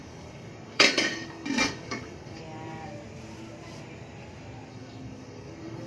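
Stainless steel steamer lid being set onto the pot: a loud metal clank about half a second in and a second clank shortly after, each with a brief ringing.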